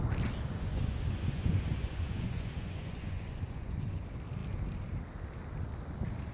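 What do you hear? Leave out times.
Sea wind buffeting the microphone in a heavy, uneven rumble, with ocean surf washing in behind it.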